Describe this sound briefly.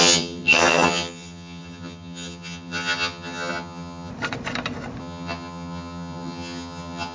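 Metal clutch plates clinking against each other and the sprocketed basket of a Rivera Primo pro clutch as they are fitted by hand.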